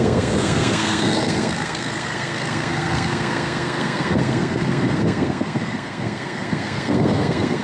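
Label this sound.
motorcycle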